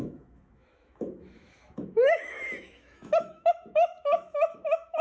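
A few soft thumps, then a rising high-pitched cry, then a person giggling in a quick run of short high-pitched bursts, about four a second.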